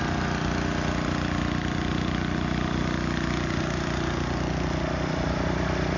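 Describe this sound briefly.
12-horsepower Briggs & Stratton gas engine of a Snapper rear-engine riding mower running loud and steady while the mower is driven across the lawn.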